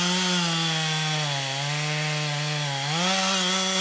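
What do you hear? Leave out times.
Chainsaw cutting into the trunk of a large Douglas fir.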